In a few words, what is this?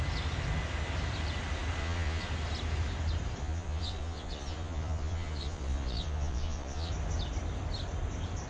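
road traffic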